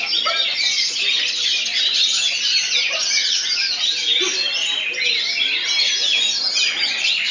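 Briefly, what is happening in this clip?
Caged songbirds, oriental magpie-robins (kacer) among them, singing at once in a dense, unbroken chorus of rapid whistles, trills and chirps, high-pitched and without pause.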